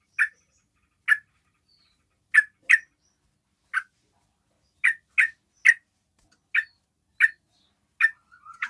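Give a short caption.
Yellow-vented bulbul (trucukan) giving its basic call.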